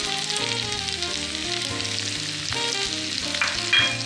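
Chopped onion sizzling as it fries in bubbling butter and garlic in a frying pan, with a couple of sharp clicks about three and a half seconds in.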